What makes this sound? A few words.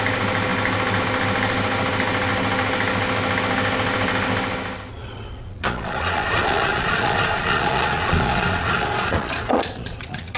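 milling machine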